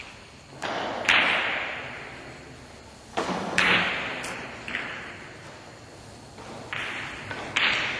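Billiard balls on a pocketless five-pin carom table: a cue strike and balls knocking into each other and the cushions. About eight sharp knocks come in three clusters, each with a short ringing tail.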